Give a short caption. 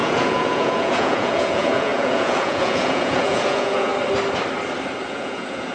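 Container freight train's flat wagons rolling past close by, their wheels squealing in many short high tones over a dense rumble and clatter.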